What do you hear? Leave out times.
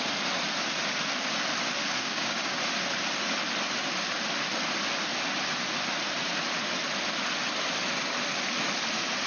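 Small waterfall with water rushing steadily over stone, an even hiss that does not change.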